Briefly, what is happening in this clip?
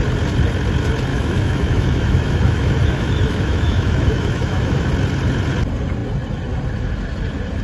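A steady low rumble of an idling vehicle engine under outdoor background noise.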